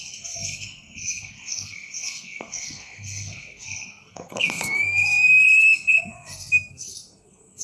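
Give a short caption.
Young hen calling.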